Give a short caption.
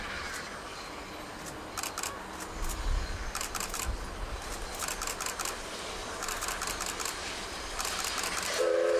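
Steam tank locomotive C11 227 approaching with a faint, even beat of exhaust chuffs.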